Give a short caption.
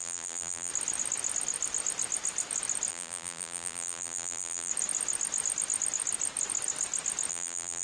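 Crickets chirping in a fast, continuous pulsing trill at two slightly different high pitches. The lower-pitched chirping stops briefly a few times while the higher one carries on.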